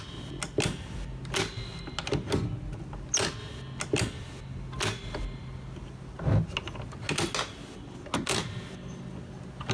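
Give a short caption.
A string of sharp mechanical clicks and clacks at irregular intervals: the freshly lubricated levers, arms and linkages of a Roberts 1725 reel-to-reel tape recorder's transport being worked by hand and snapping into place. A faint steady low hum runs underneath.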